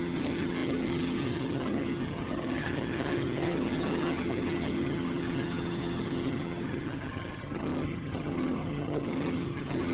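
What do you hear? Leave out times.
Yamaha dirt bike engine being ridden, its pitch rising and falling again and again with the throttle and gear changes.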